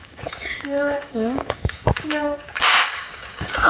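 A Nerf blaster fired once: a single sharp pop about three-quarters of the way through, with a few small clicks and quiet child voices before it.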